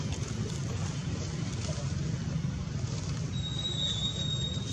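Steady outdoor background noise with a low rumble, and a thin, high whistling tone lasting about a second and a half near the end.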